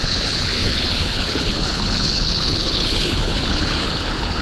Sound effects > Vehicles
tampere bus5
bus passing by near Tampere city center
bus, transportation, vehicle